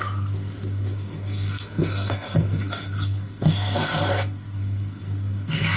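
A ladle clicking and scraping against plastic bowls as cake batter is scooped and poured, with a few sharp clicks and two short scrapes. A low hum pulses about twice a second underneath.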